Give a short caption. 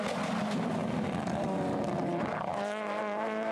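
Rally cars at full throttle on a tarmac stage, one a Mitsubishi Lancer Evolution, heard in three passes that cut off abruptly one after another. Each engine climbs in pitch, drops at a gear change and climbs again as the car approaches and goes by.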